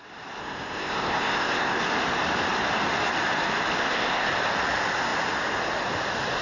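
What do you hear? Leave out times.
Steady rush of a rocky mountain stream running over small rapids, fading in after a moment of silence.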